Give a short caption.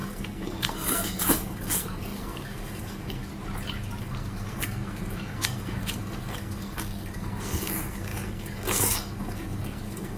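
Close-up wet eating sounds of a person biting and sucking meat off braised chicken wings.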